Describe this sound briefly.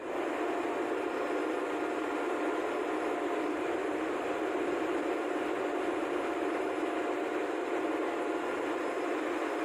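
Steady ship engine-room machinery noise: a continuous, unchanging roar of running machinery with a few faint steady tones in it.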